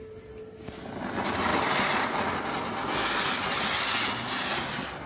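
A big ground chakkar (ground spinner firework) spinning, its shower of sparks giving a steady, loud fizzing hiss that builds over the first second or two, dips briefly near the end and then flares again.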